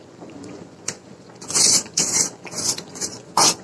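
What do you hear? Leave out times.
Wooden spatula scraping and knocking against a nonstick pan while stirring semolina into boiling water for rava kesari, kept moving so no lumps form.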